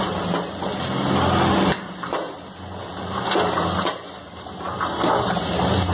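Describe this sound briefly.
Steel ladle stirring boiled chickpeas in an aluminium kadai: irregular scraping and clinking of metal on metal as the chickpeas tumble and rattle in the pan.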